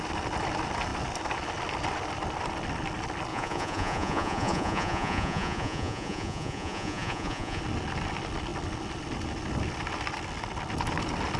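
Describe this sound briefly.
Mountain bike rolling down a dirt and gravel fire road: knobby tyres crunching and crackling over loose gravel, with the bike rattling.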